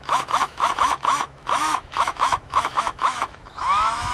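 Cordless drill triggered in short bursts, its motor whining up in pitch and stopping about three times a second. Near the end it is held on and runs at a steady whine.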